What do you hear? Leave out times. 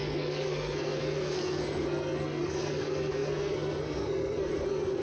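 Paper-towel production machinery running: a steady, loud mechanical hum and whir of the converting and packaging line.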